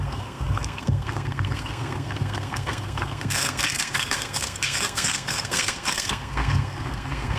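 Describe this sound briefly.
Tomato sauce with mushrooms bubbling in a small saucepan on the hob.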